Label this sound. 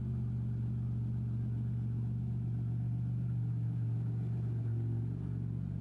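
car engine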